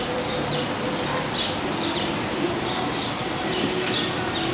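Small birds chirping outdoors: short, high, downward-sliding chirps repeating about once or twice a second over a steady background hiss, with a faint low steady hum underneath.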